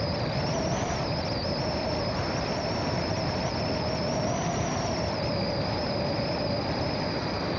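Car driving along a winding road: a steady rush of road and engine noise with a high, slightly wavering whine over it.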